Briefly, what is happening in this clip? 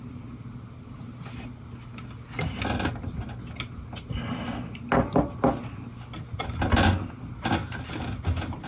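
Hands handling the wire-harness connectors and metal chassis of an Aiwa AD-3150 cassette deck.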